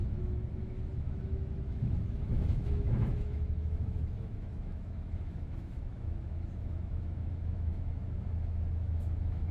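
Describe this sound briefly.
Steady low drone of a 2022 Hyundai New Super Aerocity city bus's C6AF CNG engine and drivetrain, heard from inside the bus while it is under way.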